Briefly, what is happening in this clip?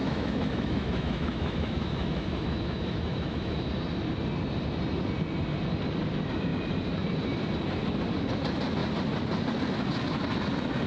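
The cars of a long mixed freight train rolling past steadily: covered hoppers, boxcars and tank cars. Their steel wheels make a continuous rumble on the rails.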